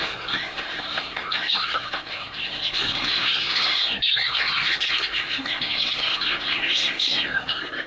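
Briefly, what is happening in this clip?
A flock of caged budgerigars and cockatiels chirping and chattering together, many short overlapping calls.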